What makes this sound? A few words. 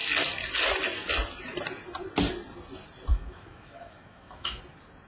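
trading cards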